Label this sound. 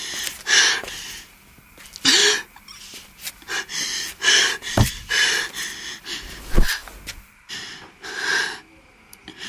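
breathing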